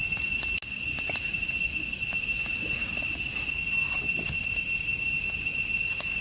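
Steady high-pitched drone of insects, with scattered light taps of a knife cutting a tomato on a wooden chopping board.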